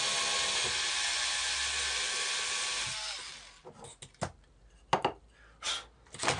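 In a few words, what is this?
cordless drill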